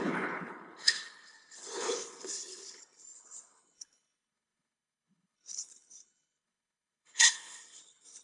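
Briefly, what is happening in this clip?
Handling sounds: a few sharp clinks and clatters like dishes being set down and knocked.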